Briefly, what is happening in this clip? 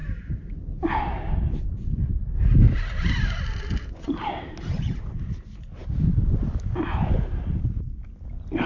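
Irregular, breathy bursts of heavy breathing from an angler fighting a hooked fish, with rod and reel handling noise over a low rumble of wind on the microphone.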